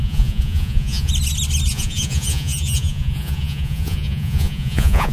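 Green fodder being cut by hand in a field, with crisp snipping and rustling of leafy stalks. A rapid run of high ticks comes about a second in, and a few sharp clicks follow near the end, over a low steady hum.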